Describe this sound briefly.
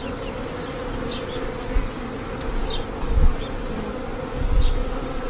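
A cluster of honeybee workers building open comb, buzzing in a steady, dense hum.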